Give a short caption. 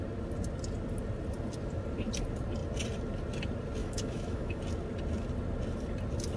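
A person chewing a mouthful of burrito with the mouth closed: faint, scattered small clicks over a steady low hum.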